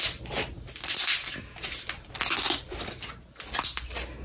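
Foam-soap slime being squeezed by hand so its trapped air bubbles pop: about four short crackling, squelching bursts with pauses between.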